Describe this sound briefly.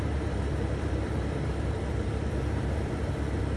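Helicopter in flight heard from inside the cabin: a loud, steady drone of engine and rotor, deepest at the low end.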